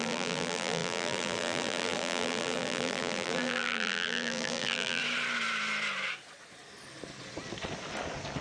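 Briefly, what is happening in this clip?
Diesel pickup trucks doing burnouts: the engine is held at high revs over the hiss and squeal of spinning tyres on pavement.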